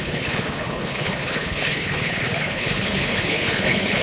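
Rusi Mojo 110's small 108 cc single-cylinder engine idling steadily just after a rebuild and single-to-double-clutch conversion, growing a little louder near the end.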